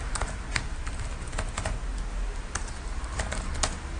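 Typing on a computer keyboard: irregular key clicks, over a steady low hum.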